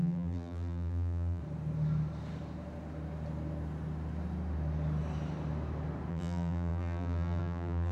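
A vehicle engine running steadily, a low rumble.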